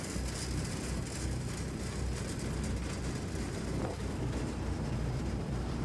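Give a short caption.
Steady wind rush and low rumble of a small open-doored cable-car cabin running along its steel cable.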